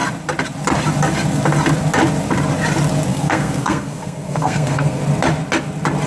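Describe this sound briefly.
Minced garlic sizzling in butter and oil in a stainless steel pan, stirred with a metal spatula that scrapes and clicks against the pan many times.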